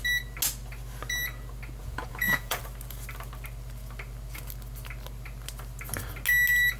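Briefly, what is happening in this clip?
Continuity tester beeping.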